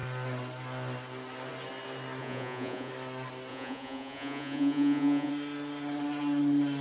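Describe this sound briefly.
Electric random orbital sander running steadily against a plastic headlight lens, sanding off the yellowed haze.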